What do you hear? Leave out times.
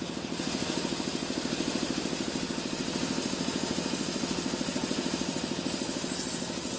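Sawmill bandsaw running with a steady hum while its blade rips through a wooden block. The higher cutting noise comes and goes several times as the wood is pushed through the blade.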